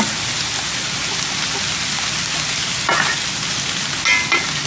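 Stir-fry sizzling steadily in an aluminium wok, with water just added, while a wooden spatula stirs it. It knocks against the pan four times, and the loudest knocks, about a second from the end, ring briefly off the metal.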